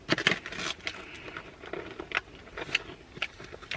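Crunching and chewing of a small crunchy cinnamon cookie, heard up close as irregular crackly clicks, with some crinkling of a foil-lined snack bag.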